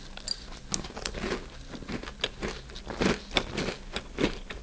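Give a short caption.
Crisp sesame cookie being bitten and chewed close to the microphone.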